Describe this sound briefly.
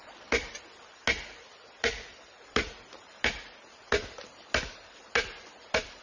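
Machete chopping and splitting a green bamboo tube.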